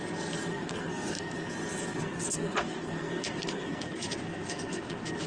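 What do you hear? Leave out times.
Light clicks and taps of hands handling a roll of masking tape and a utility knife on a workbench, over a steady machine hum.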